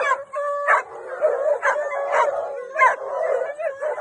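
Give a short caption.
A pack of hunting dogs barking and howling together.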